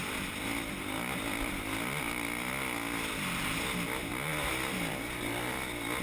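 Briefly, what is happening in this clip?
Engines of off-road racing vehicles on a scramble course, revving up and falling back again and again, with more than one engine heard at a time.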